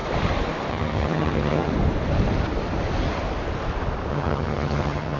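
Sea waves washing on the shore, with wind buffeting the microphone: a steady rush with a gusty low rumble.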